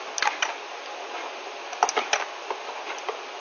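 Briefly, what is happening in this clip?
Stylus tip tapping and clicking on a tablet while handwriting.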